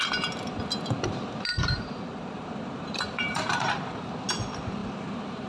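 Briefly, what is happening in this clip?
Metal parts of a dismantled starter motor knocking and clinking against each other and the steel bench as they are handled: single sharp knocks and two bursts of ringing clinks, over a steady background hum.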